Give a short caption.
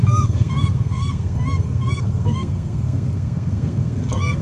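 Macaque monkeys calling.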